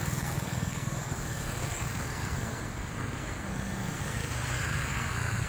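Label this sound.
traffic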